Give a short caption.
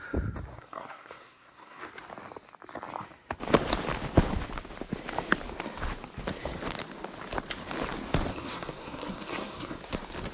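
Footsteps of hiking boots in fresh snow, an irregular series of steps.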